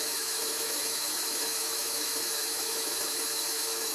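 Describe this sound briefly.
Large old vertical band saw running steadily, a constant hum with a strong high hiss.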